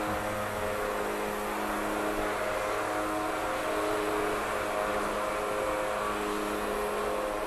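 Construction machinery running in the background: a steady mechanical hum with shifting higher tones over a rushing noise.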